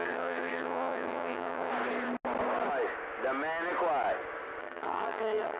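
CB radio receiving on channel 6: static hiss with a steady low tone, and weak, garbled voices of other stations breaking through, cutting off suddenly about two seconds in and again just after the end as transmitters key and unkey.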